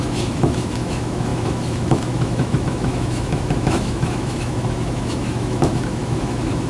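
Pen writing on sheets of paper on a table: irregular short scratching strokes and light taps, over a steady low room hum.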